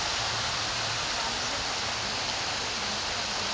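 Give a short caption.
Water fountain running, its spray falling and splashing in a steady, unbroken rush.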